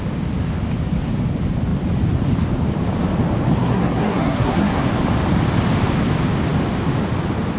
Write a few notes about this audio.
Chicken crowing, Bird cry, Sound of the traffic, Sound of the waves, Rolling stones, Zoom H2n MS+XY